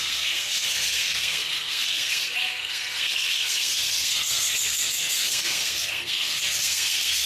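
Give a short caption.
A flock of budgerigars chattering steadily while feeding, a dense high twittering without pause.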